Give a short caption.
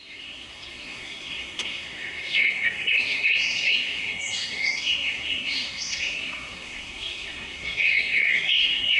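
Birds chirping.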